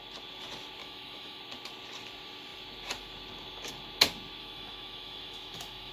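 Compaq LTE Elite laptop running after a failed boot: a faint steady hum with a few thin steady tones, and scattered soft ticks and clicks, one sharper click about four seconds in.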